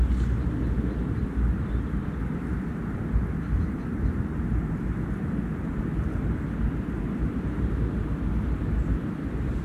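Wind buffeting the microphone outdoors: a continuous, gusty low rumble.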